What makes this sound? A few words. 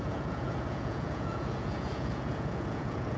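engine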